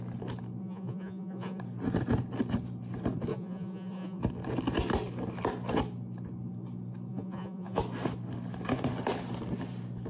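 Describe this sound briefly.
Cardboard shipping box being cut and torn open: irregular scrapes, rips and taps at the packing tape and flaps.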